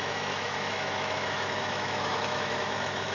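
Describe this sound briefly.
Small benchtop milling machine running steadily with a high, even motor whine while its 10 mm end mill takes a light cut along a wooden rifle stock as the table is hand-fed.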